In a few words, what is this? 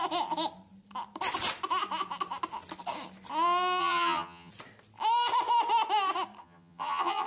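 baby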